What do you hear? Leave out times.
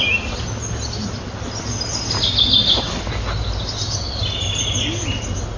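Outdoor ambience of birds calling.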